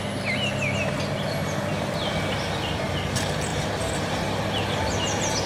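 Crawler bulldozer's diesel engine running steadily under load as it pushes dirt, with birds chirping over it.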